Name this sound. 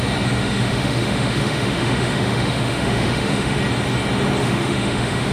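machine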